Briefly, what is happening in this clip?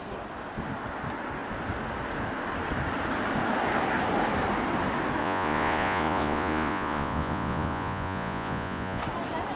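Steady outdoor background noise.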